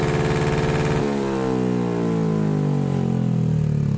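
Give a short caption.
Suzuki Burgman Street 125 scooter's single-cylinder four-stroke engine revved through an aftermarket Akrapovic-style slip-on exhaust with its silencer insert removed.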